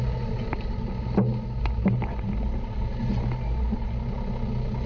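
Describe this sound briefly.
Toyota Land Cruiser 60 series driving a 4x4 track, its engine droning at steady revs.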